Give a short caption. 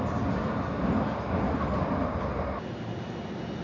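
A Glasgow Subway train rumbling and clattering heard from inside the car as it runs through the tunnel.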